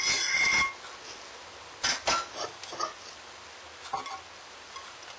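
A metal fork scraping and stirring in a frying pan, worked gently so as not to scratch the pan, with ringing clinks for about the first second. After that come a few light taps and clinks of pan and utensils.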